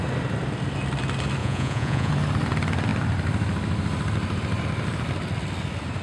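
A long procession of motorcycles passing one after another, their engines blending into a loud, steady drone with a low pulsing throb.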